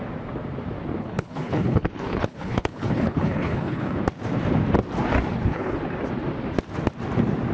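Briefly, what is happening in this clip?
Aerial fireworks display: shells bursting one after another in a steady barrage.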